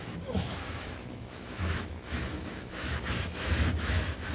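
Hands rubbing and pressing jute carpet padding down onto a car floor pan: a rough brushing rustle in quick repeated strokes, with soft low thumps that grow stronger in the second half.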